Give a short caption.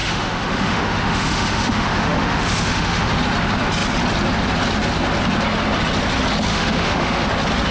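Drum concrete mixer running steadily, its drum churning gravel, sand and cement into concrete, with scattered sharp knocks and clatters of stones and tools.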